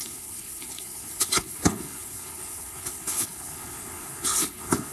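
WD-40 aerosol can sprayed in about five short squirts onto a dirt bike's chain to lubricate it, with a couple of sharp clicks between the squirts.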